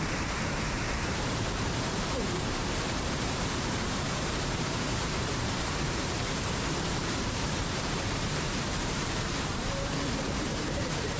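Waterfall rushing, loud and steady.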